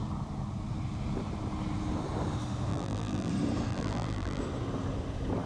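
Wind buffeting the microphone, a loud, steady low rumble, with a faint steady hum underneath through the middle.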